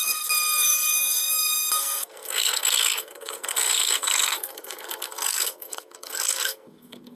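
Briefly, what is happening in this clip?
An electric domino joiner whines steadily.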